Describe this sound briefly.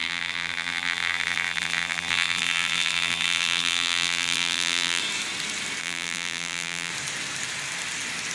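N scale model train, an EMD E9 locomotive set with passenger cars, running on layout track: a steady rushing rattle of metal wheels on the rails with a low hum underneath.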